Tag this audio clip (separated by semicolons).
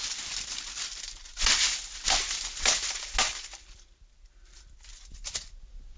Dry; Flowers; Crunch; Break